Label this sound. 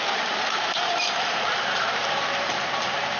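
bell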